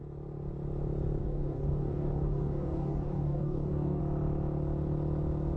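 Yamaha R15's single-cylinder engine running at a steady cruise, holding one constant note with wind rushing past. It fades in just after a brief dropout at the start.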